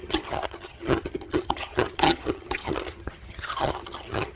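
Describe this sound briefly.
Biting and chewing frosty, powdery ice crystals: a steady run of rapid crisp crunches as the frozen slab is bitten and chewed.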